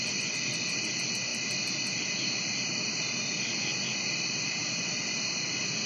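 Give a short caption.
Steady late-summer night chorus of crickets and other insects, a continuous high shrill trilling.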